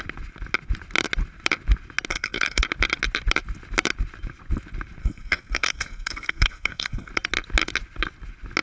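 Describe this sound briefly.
Rapid, irregular clicking and rattling of a harness-mounted action camera and its strap as an Alaskan Malamute walks.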